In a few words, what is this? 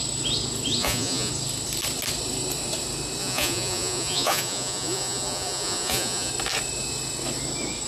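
insects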